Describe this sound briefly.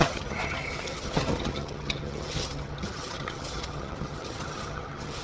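Crumpled brown packing paper and a plastic bag rustling and crackling as a boxed fuel cell is lifted out and unwrapped.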